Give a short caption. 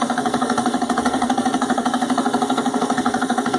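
Braun Tassimo pod coffee machine running its pump while brewing, a loud, steady, tractor-like buzzing hum that the owner says is normal for this machine.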